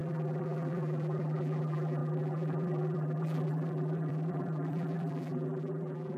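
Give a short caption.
Chevrolet Silverado's 4.8-litre V8 through a loud exhaust, heard from inside the cab at highway speed.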